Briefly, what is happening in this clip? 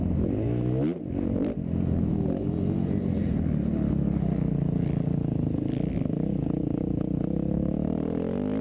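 2011 KTM 350 XC-F's single-cylinder four-stroke engine revving up and falling back again and again as the bike is ridden hard around a dirt motocross track, heard from the rider's helmet. The engine note drops off briefly a few times.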